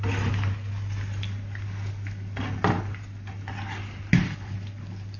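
Metal slotted skimmer and tongs clinking and scraping against a deep-frying pan as battered artichoke wedges are lifted out of the hot oil. There are a few sharp knocks, the loudest about four seconds in, over a steady low hum.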